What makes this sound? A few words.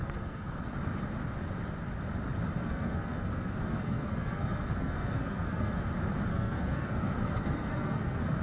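bicycle wind noise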